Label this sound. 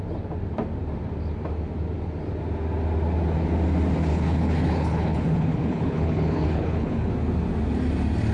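hand tool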